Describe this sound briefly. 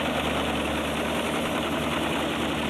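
Pezzolato PTH 900 tracked drum wood chipper working under load, its IVECO six-cylinder diesel running steadily while the feed chain draws pine logs into the toothed drum and shreds them into chips.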